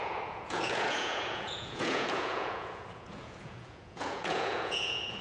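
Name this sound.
squash ball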